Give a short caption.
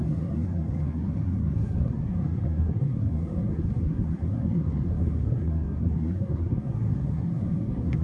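Steady low cabin noise of a jet airliner in flight, heard from a window seat: engines and rushing air with a faint constant hum, during the climb after takeoff.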